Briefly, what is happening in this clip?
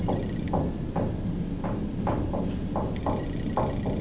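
Dry-erase marker writing on a whiteboard: an uneven run of short strokes as letters are written, over a steady low hum.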